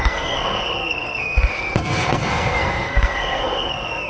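Japanese starmine fireworks barrage. Low launch thumps are each followed by a whistle sliding down in pitch. Two sharp shell-burst cracks come about two seconds in and a quick pair near the end, over a steady crackling hiss.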